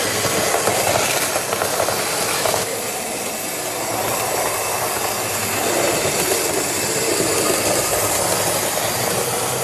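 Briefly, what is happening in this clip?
HO-scale model train running along the track: the motor hums and the wheels rattle and tick over the rails.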